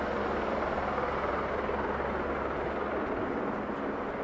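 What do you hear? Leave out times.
Steady city-street background noise: a low, even hum of distant traffic.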